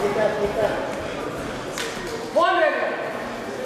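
Voices calling out in a large echoing hall, with a sharp knock about halfway and one loud, drawn-out shout just after it.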